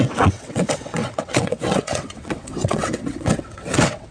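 Close handling noise: a run of small irregular clicks and rustles, with a sharper knock about half a second in and another about four seconds in.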